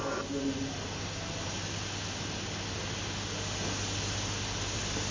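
A steady hiss over a low hum, growing slightly louder toward the end.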